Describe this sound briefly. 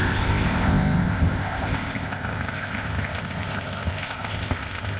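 Bobcat CT335 compact tractor's diesel engine running as it is driven and worked, revving up and down several times.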